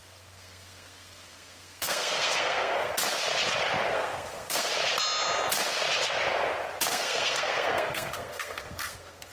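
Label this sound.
gunshots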